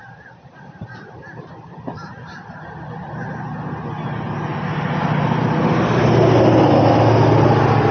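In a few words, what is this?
crow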